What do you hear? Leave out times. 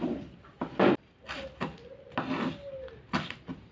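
Kitchen knife slicing curly red chilies on a wooden cutting board: irregular taps of the blade striking the board.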